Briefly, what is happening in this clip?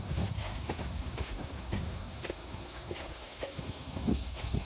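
Footsteps on loose stony red dirt, walking at a steady pace, each step a soft crunching thud.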